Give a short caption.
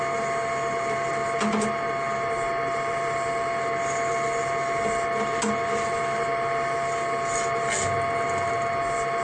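Steady electrical hum with a constant high whine from a sewer inspection camera rig while its camera is pulled back through the line.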